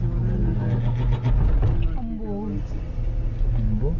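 Cable car gondola running with a steady low hum and rumble, swelling louder about one and a half seconds in, with passengers' voices talking in the cabin over it.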